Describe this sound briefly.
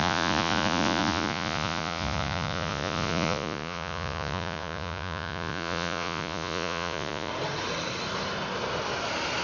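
Off-road 4x4 engine revving hard under load as it churns up a muddy slope.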